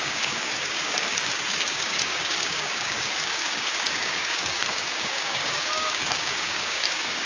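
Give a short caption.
Steady, calm rain falling on trees, grass and open ground, with scattered drop ticks and no wind or thunder.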